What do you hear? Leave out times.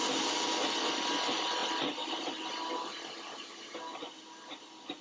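Nutri Ninja high-speed blender grinding a thick raw cashew hummus.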